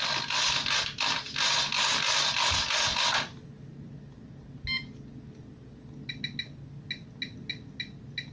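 Small 9 g hobby servos whirring in a run of quick bursts for about three and a half seconds as the transmitter sticks move the elevons. Then a FlySky FS-i6 transmitter beeps once, and gives a quick run of about nine short key-press beeps as its menu is stepped through.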